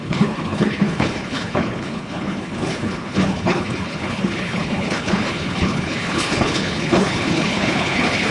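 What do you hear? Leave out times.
Electric Blackpool tram running on street track as it approaches and passes close by.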